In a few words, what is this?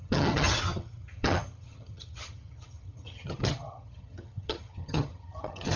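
angle grinder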